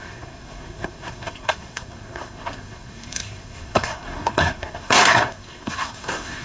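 Handling of a 15-inch early 2011 MacBook Pro's aluminium bottom case as it is taken off: light clicks and taps, two sharp knocks, then a short, louder scrape of metal about five seconds in as the panel comes free.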